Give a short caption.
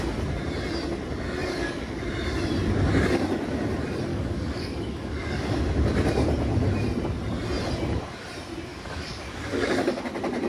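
Double-stack container freight train passing close by, its wagon wheels clattering over the rail joints in a fast, steady rhythm.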